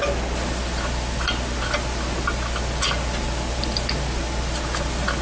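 Scattered light clicks and taps of metal parts being handled as the handle-and-piston assemblies come off a YELLOW JACKET Series 41 refrigerant gauge manifold, about ten small ticks over a steady low hum.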